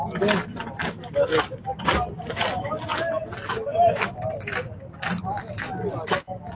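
Indistinct voices talking in the background, no words clear.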